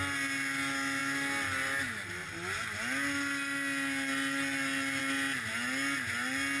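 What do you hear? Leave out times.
1997 Polaris Indy RMK 700 snowmobile's two-stroke engine revving under way.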